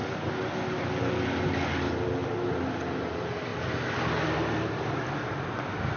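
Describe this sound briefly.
Road traffic: motor vehicles running and passing, the engine hum and road noise swelling and fading several times.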